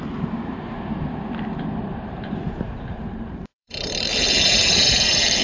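Wind rumbling on the camera microphone. After a brief dropout about three and a half seconds in, a louder, steady, higher hiss with a buzzing edge.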